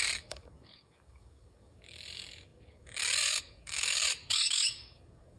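Monk (Quaker) parakeets at their stick nest giving harsh, grating squawks, about five calls with the loudest pair near the end. There is a single sharp click early on.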